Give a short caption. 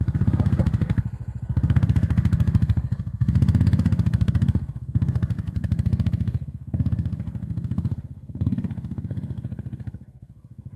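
Royal Enfield Bullet 500's single-cylinder engine running under the rider.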